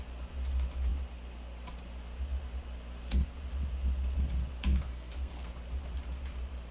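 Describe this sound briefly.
Typing on a computer keyboard.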